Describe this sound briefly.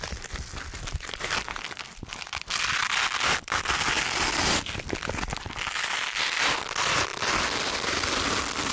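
Hook-and-loop (Velcro) strips being pulled apart, a loud, crunchy crackling rip that runs almost without a break.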